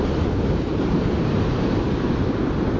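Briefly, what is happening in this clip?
Ocean surf breaking and washing over the rocks of a jetty, rising and falling as the waves come in, with wind buffeting the microphone.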